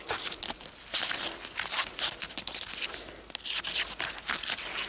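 Waterproof groundsheet fabric and paracord rustling and crinkling in the hands as the whipping on the hammock's gathered end is unwound: a string of short, irregular rustles.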